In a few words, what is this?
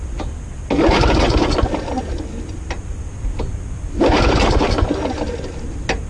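lawnmower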